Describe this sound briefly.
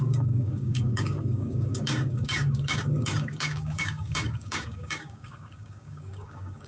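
A metal ladle scrapes and clacks against a non-stick pan while cassava leaves in coconut milk are stirred, in runs of quick clicks with pauses between.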